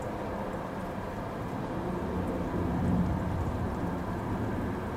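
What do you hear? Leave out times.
Continuous noise of a sleep-aid white-noise track, deep and muffled rather than hissy.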